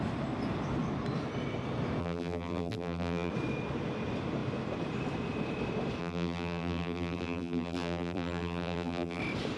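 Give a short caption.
Diesel locomotive hauling a passenger train past close by, with the rumble and clack of wheels over the rails.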